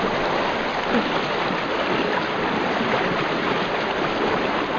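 Shallow river water rushing and splashing steadily around a wooden boat's hull and the legs of people wading beside it.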